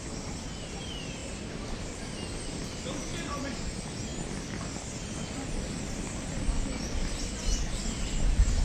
migratory birds @ Frankfurt Hauptwache
Hundreds (thousands???) of migratory birds assembling in the sycamore trees before they take off to their winter residence. Recorded at Hauptwache, maybe one of the ugliest, highly frequented places downtown Frankfurt. You
e also going to hear some funny pedestrians comments...